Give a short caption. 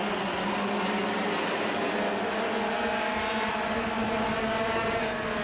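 A pack of Junior TKM racing karts' two-stroke engines revving hard as they pass close by, many pitches rising and falling over one another.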